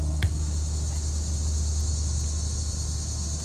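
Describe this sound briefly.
Insects chirring steadily in a high, continuous drone.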